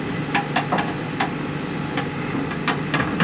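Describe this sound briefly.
JCB 3DX backhoe loader's diesel engine running steadily under hydraulic load while the backhoe arm digs soil and loads it into a dump truck.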